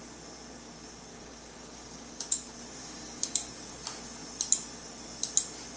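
Computer mouse clicking: four quick pairs of clicks about a second apart, with one fainter single click between the second and third pair.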